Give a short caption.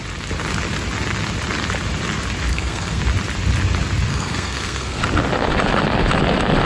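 Steady rain falling.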